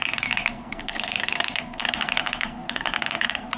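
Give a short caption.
Typing on an Alpine65 custom mechanical keyboard built with a brass plate, full foam and lubed, filmed Creamsicle linear switches.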